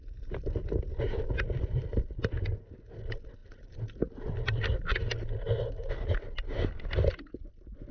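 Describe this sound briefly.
Water sloshing and gurgling close to the microphone.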